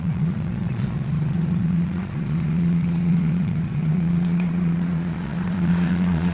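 A kitten lapping water from a cut-down plastic bottle, heard as faint soft ticks under a steady low hum, which is the loudest sound.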